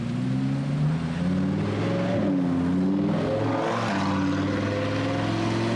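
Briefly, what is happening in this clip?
Several sports cars accelerating away one after another, engine pitch climbing and dropping back at each gear change.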